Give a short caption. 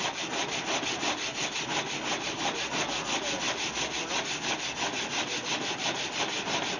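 Belt-driven reciprocating frame saw cutting through a log, its blade rasping in a fast, even rhythm of strokes. The sawmill is powered by a Merlin et Cie portable steam engine.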